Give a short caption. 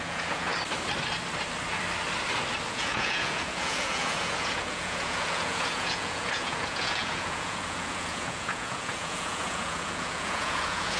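Tracked excavator with a demolition grab pulling down a brick building: its diesel engine runs steadily under irregular cracking and crunching of breaking brick, timber and roof.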